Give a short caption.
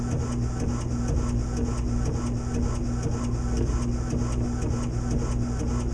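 Primera Bravo II disc publisher's built-in disc printer printing: a steady mechanical hum with a fast, even ticking that runs without a break.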